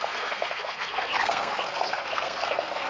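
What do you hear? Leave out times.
Hooves of packhorses and men's boots splashing and clattering through a shallow, stony stream.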